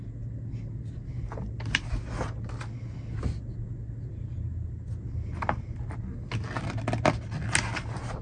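Pages of a large paper instruction booklet being turned and pressed flat by hand: crisp rustles and flicks of paper, with a sharp crackle about two seconds in and a longer run of rustling from about six seconds to near the end.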